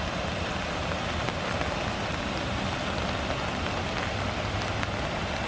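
Water pouring down a small stepped waterfall into a river channel: a steady, even rushing.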